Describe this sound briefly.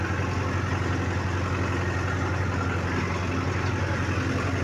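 John Deere 5078 tractor engine running steadily under load, pulling a 14-disc offset disc harrow through tilled soil.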